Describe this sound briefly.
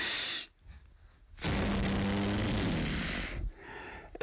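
A person screaming in loud, distorted blasts with the recording clipping: a long scream, a longer one after a short gap.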